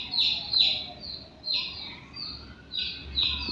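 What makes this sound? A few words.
chick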